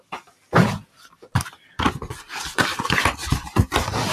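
A stiff cardboard mailer envelope being handled and pulled open: crackling, rustling and tearing of card and paper, thickening in the second half, with a soft thud about a second in as a package is set down.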